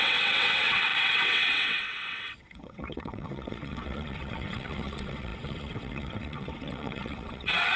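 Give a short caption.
A scuba diver breathing through a regulator underwater: hissing inhalations alternate with gurgling, bubbling exhalations over several breaths.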